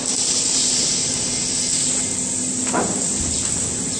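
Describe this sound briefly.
RS256B rice color sorter running empty, a steady high hiss over a low hum.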